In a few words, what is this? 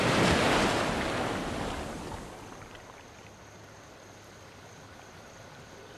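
waves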